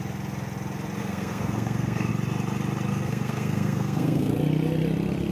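Lamborghini Aventador SVJ's 6.5-litre V12 idling with a steady, deep note. It gets a little louder about three and a half seconds in.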